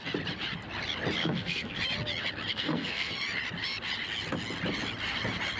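A large flock of gulls calling, a dense chorus of many overlapping high cries, as the birds crowd in for food being thrown to them.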